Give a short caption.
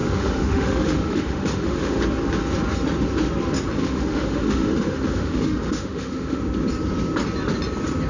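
Open-sided railroad passenger car rolling along the track, a steady low rumble with clickety-clack of the wheels.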